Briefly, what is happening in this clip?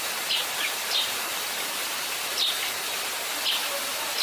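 Eurasian tree sparrow chirping.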